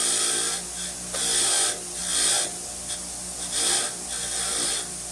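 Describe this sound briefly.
Bench grinder running with a wire wheel brush, its motor humming steadily, as a rusty steel drive gear from a self-propelled mower wheel is pressed against the wire bristles. The scratching hiss of the bristles scouring off rust comes and goes in quick repeated strokes.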